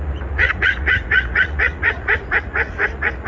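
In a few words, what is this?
duck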